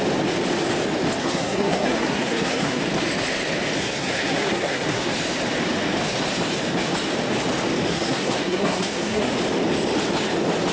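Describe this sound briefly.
Freight train of bogie tank wagons rolling past, its wheels clattering steadily over rail joints and points.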